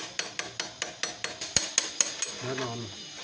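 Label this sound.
hammer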